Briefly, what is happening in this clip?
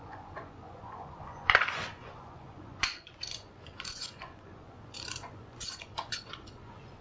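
Hand socket ratchet clicking in short, irregular runs as a 10 mm bolt on a motorcycle cylinder head is worked loose.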